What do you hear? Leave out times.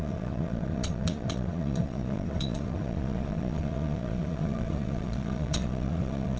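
A forge running with a steady roar.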